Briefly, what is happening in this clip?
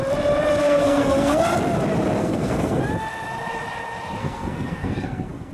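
Radio-controlled Xtreme Xhibit offshore race boat running at speed, its motor giving a high whine.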